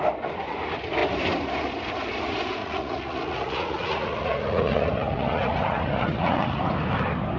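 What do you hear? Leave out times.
Jet noise from a Lockheed Martin F-35A Lightning II's F135 turbofan as the fighter passes during an aerobatic display.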